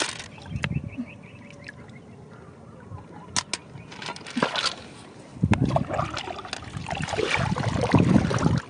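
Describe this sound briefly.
Shallow river water sloshing and splashing.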